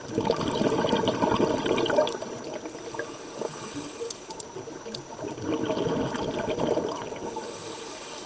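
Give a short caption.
Scuba regulator breathing heard underwater.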